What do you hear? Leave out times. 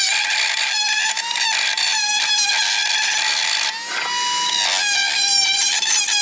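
A tool scraping old gasket material out of the sealing groove in a Northstar V8's oil pan. It squeals, high and wavering in pitch, in short strokes.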